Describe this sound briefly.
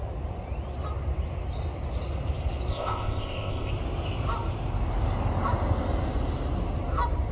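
Geese honking.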